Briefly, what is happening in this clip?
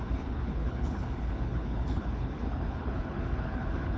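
Steady low rumble of a large car ferry's engines heard from inside the ship, with a few faint light clicks.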